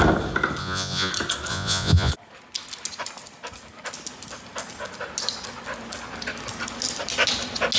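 A small dog panting close to the microphone, with a single thump just before two seconds in. Scattered light clicks of its claws on a hardwood floor follow.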